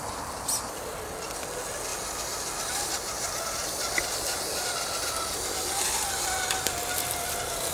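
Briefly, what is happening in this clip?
35-turn brushed electric motor and geared drivetrain of an Axial Honcho RC crawler whining as it crawls over woodland ground, the pitch wavering up and down with the throttle, with scattered clicks and crackles.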